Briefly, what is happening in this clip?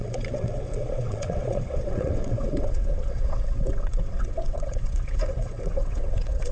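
Muffled underwater rumble and water movement picked up by a camera held under the surface, with a few knocks.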